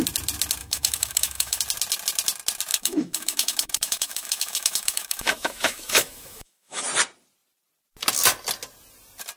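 Typewriter keys clacking in a fast, even run of strokes for about six seconds, as text is typed out. A few more separate strokes follow. After a short pause, a last few clacks come near the end.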